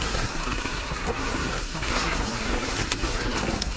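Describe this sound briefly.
Mountain bike riding down a dirt bike-park trail: a steady rush of wind and tyre noise.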